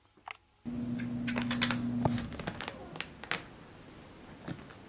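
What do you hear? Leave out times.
A cat jumping at a wooden wardrobe door.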